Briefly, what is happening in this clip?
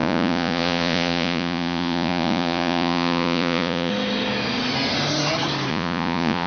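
Modified race cars passing at speed one after another, their engines revving up and down through the gears.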